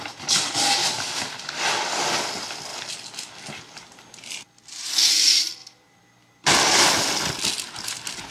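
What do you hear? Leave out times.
Dry soybeans scooped from a sack and poured into containers: several bursts of a hissing rush as the beans cascade.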